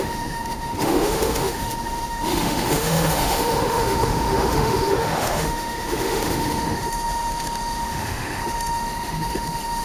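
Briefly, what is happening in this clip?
Electric motor and gearbox of an Axial Honcho RC rock crawler whining as it crawls over leaves and roots. The pitch and level rise and fall with the throttle, with bursts of rustling from the tyres in dry leaves.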